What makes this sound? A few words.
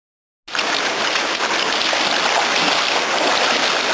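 stream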